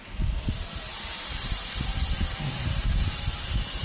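Wind buffeting the microphone in irregular gusts, over a steady hiss.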